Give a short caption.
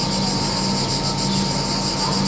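A chorus of cicadas in the trees: a steady, fast-pulsing high buzz.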